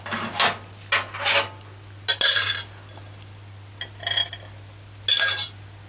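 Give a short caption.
A metal spoon clinking and scraping against a stainless steel saucepan as mixed vegetables are spooned out into a bowl.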